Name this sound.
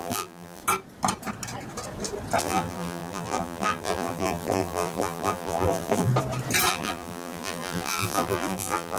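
hammer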